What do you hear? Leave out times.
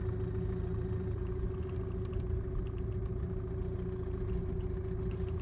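Boat's outboard motor running steadily at low trolling speed, an even hum over a low rumble.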